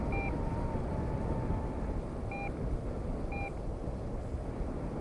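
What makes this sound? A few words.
variometer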